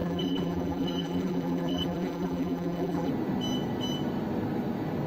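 Touchscreen control panel of a hydrafacial machine beeping as buttons are pressed. Five short high beeps: three evenly spaced in the first two seconds, then two quick ones about four seconds in.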